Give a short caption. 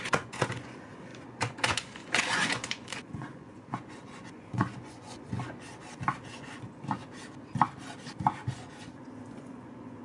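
Kitchen prep sounds: clatter and handling of bowls, packaging and a cutting board.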